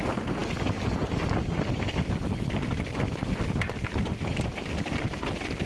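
Wind buffeting a riding mountain bike's camera microphone, with the bike's tyres and frame clattering over loose stones and rough dirt on a fast downhill trail.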